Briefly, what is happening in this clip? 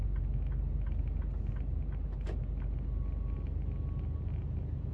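Cab of a Mercedes Actros lorry on the move: the diesel engine runs steadily with a low hum, and the tyres add noise on the wet road.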